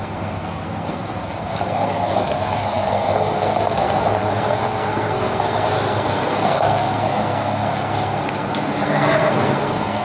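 Jeep Wrangler SUV engine running as the vehicle drives slowly across a gravel lot, growing louder from about one and a half seconds in and easing off near the end.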